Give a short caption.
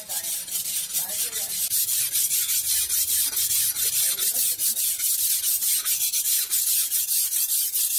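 Steel cleaver blade being sharpened on a wet whetstone: rapid back-and-forth strokes of steel scraping on stone.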